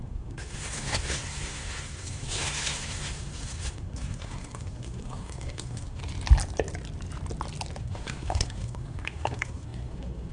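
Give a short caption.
Kitchen handling sounds.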